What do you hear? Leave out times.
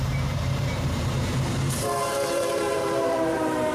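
CSX GE ES40DC diesel locomotives passing at speed with a low engine rumble.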